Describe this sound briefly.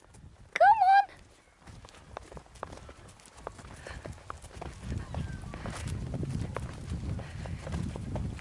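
Horse moving on grass close to the microphone.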